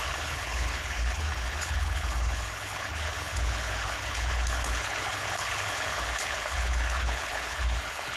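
Fresh spinach leaves sizzling in hot oil in a frying pan, a steady hiss, with a few light clicks as a spatula turns the leaves.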